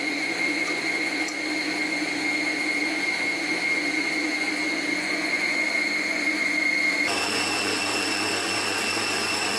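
Electric stand mixer's motor running steadily with a whine while its beater creams butter and sugar. About seven and a half seconds in, the whine jumps suddenly to a higher pitch and holds there.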